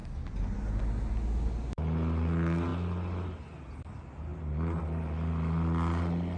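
Low rumble of a vehicle in motion heard from inside the cab. About two seconds in, it changes abruptly to a heavy engine revving, easing off briefly in the middle and rising again, then cutting off suddenly near the end.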